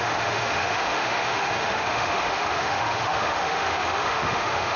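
Steady low hum of an idling diesel engine under an even rushing noise.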